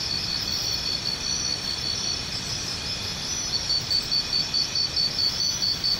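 Insects calling: a high, even chirp pulsing about four to five times a second over steady high buzzing. The chirping fades for a few seconds and comes back strongly about three and a half seconds in.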